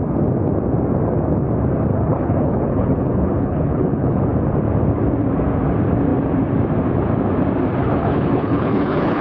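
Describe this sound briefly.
F-35B's Pratt & Whitney F135 turbofan whining steadily at taxi power, with several high steady tones over the engine noise.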